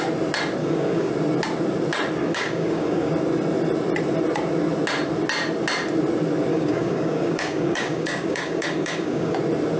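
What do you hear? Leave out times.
Hand hammer striking red-hot 1080 high-carbon steel on an anvil while a railroad spike knife is forged, in bursts of several quick blows with pauses between. Each blow rings briefly, and a steady low hum runs underneath.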